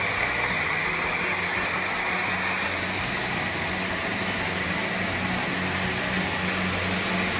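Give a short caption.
Small tracked rice combine harvester running steadily while cutting and threshing rice: a constant engine drone with a steady high whine over it.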